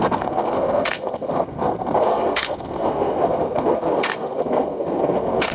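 Four single shots from a .22 LR M4-style rifle (Colt M4 .22), fired about a second and a half apart.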